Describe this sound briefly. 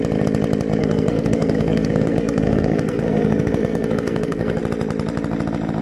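Efco MTH 5600 two-stroke chainsaw idling steadily.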